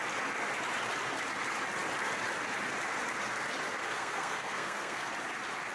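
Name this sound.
audience applause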